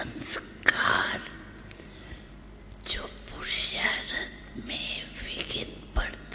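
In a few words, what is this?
woman speaking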